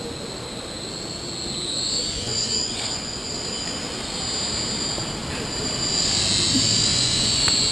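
Air Hogs mini RC helicopter's small electric motor and rotors whining at a high pitch. The pitch wavers with the throttle, and the whine grows louder in the last two seconds.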